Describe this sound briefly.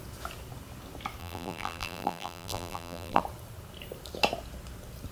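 A husky-Labrador mix dog gnawing on a hard mint-scented dog treat.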